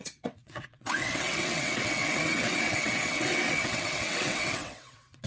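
Electric hand mixer switched on about half a second in, running steadily with a whine while its beaters churn chocolate cake batter in a glass bowl, then winding down near the end. A few light knocks come just before it starts and again as it stops.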